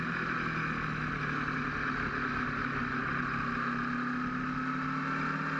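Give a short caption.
Aprilia RSV4's V4 engine running hard at speed, its pitch rising and falling slowly as the throttle is rolled on and off through the corners, over a steady rush of wind.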